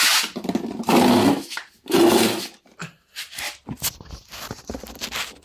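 Handling noise on a phone's microphone: loud rubbing and scraping as the phone is moved about and fitted into its stand, then a run of lighter knocks and clicks as it settles.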